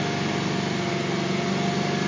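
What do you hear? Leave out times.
Heavy amphibious military vehicle's engine running steadily.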